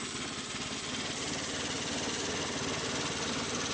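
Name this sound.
sawmill engine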